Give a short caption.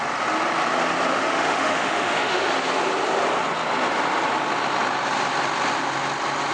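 Fire engine's motor running steadily as the apparatus stands at the fire, a loud even rushing noise over a low engine hum.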